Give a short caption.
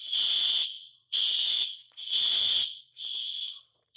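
Building fire alarm horns sounding in the temporal-three pattern.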